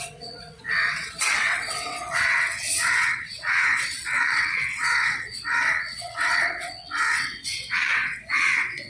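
A bird calling over and over in about a dozen short calls, roughly one and a half a second, with a single sharp click about a second in.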